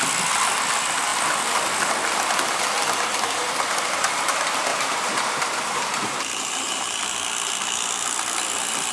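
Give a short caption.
Several TT-scale model diesel locomotives and their wagons running on a model railway layout, a steady mechanical whirring and rolling from their motors and wheels on the track.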